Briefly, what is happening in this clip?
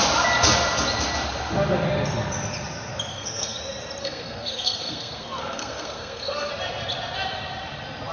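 Basketball game in a large echoing gym: a ball bouncing on the hardwood court amid scattered knocks and footfalls, with players and onlookers calling out over it.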